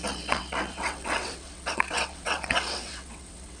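Soft 6B graphite pencil shading on paper: faint, short, irregular scratching strokes that die away near the end.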